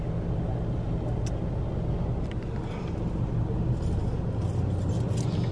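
Car engine idling, heard from inside the cabin as a steady low rumble, with a few faint clicks and rustles.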